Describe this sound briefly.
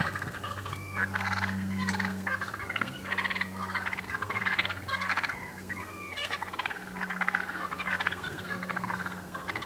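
A flock of wild turkeys calling close by.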